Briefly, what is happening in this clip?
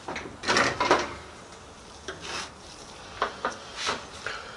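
Irregular clicks, knocks and light clatters of a copier operation panel's sheet-metal frame and plastic housing being handled and set down on a steel tabletop.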